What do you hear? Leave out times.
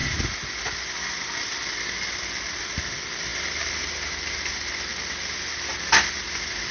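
Hands working inside a Riso duplicator's drum mechanism make sharp, scattered clicks and knocks of plastic and metal parts being fitted, about five of them. Between them come a few duller clusters of bumping and rustling, over a steady hiss.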